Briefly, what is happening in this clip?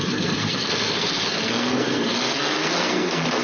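Mercedes M123 engine running.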